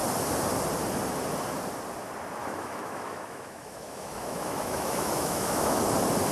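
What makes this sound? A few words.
sea waves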